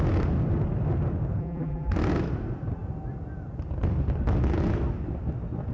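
Fireworks display: aerial shells bursting in a string of overlapping booms over a continuous low rumble, with the loudest bang near the end.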